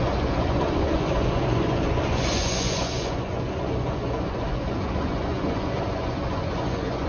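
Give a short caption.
General Electric diesel switcher locomotive's engine running steadily just ahead as the train rolls slowly, with a few short knocks from the couplers and car.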